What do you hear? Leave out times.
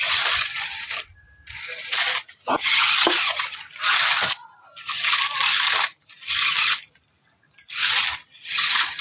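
Toy RC off-road car driven in repeated short bursts of throttle, its motor and drivetrain running and its tyres scrabbling on loose dirt as it tries to climb a steep bank, with short pauses between bursts.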